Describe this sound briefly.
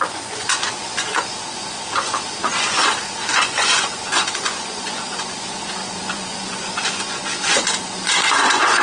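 Metal overflow dish and metal fittings being handled and set in place on a concrete floor: a series of irregular clinks, knocks and scrapes, with a few denser clatters.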